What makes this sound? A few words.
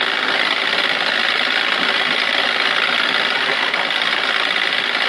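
outboard motor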